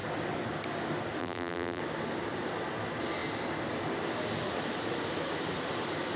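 A powered-up metro train standing still, giving a steady hiss and hum with a thin high whine. There is a single click about half a second in, and the whine drops away near the end.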